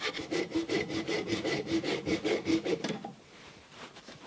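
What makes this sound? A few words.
hand saw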